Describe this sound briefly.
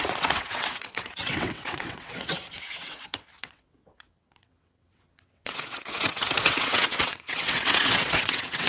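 Toy packaging being crinkled and torn open.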